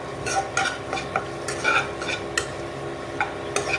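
Spatula scraping and stirring through chicken and vegetables frying in a non-stick pan, with irregular scrapes about twice a second over a light sizzle of hot oil.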